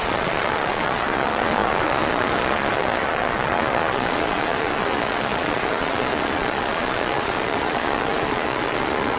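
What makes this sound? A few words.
jet engine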